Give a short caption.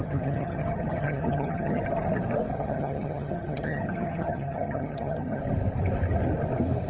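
Muffled underwater rumble and bubbling picked up through a camera's waterproof housing, with scuba divers' exhaled air bubbling from their regulators.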